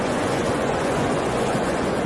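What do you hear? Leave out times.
Rough storm sea: heavy surf breaking in a steady, dense wash of water noise, with wind.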